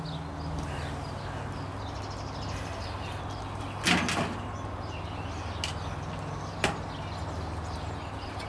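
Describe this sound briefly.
Outdoor garden ambience: a steady low hum, with birds chirping briefly now and then and a few sharp knocks.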